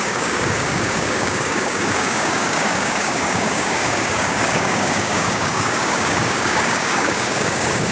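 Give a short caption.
Shallow river water rushing and splashing over cobbles and stones, a steady, even noise.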